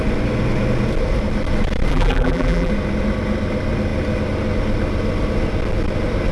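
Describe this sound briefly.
Mercedes-Benz Citaro city bus's diesel engine running under way, loud and steady.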